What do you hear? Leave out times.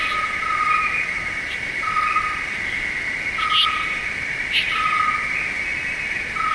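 Outdoor wildlife soundscape.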